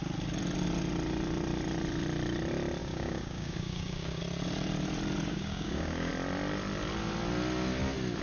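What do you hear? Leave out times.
Small single-cylinder pit bike engine running under way on a dirt track, its pitch rising and falling as it revs, over a heavy low rumble from the ride.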